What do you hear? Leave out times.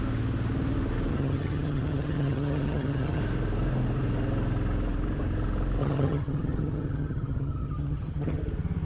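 Royal Enfield Classic 350's single-cylinder engine running as the motorcycle is ridden.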